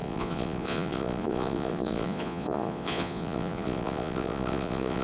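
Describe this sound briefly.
Wire whisk beating pancake batter in a stainless steel bowl: irregular clicks and taps of the whisk wires against the metal.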